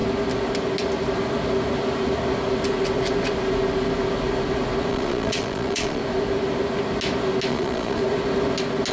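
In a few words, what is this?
hammerstone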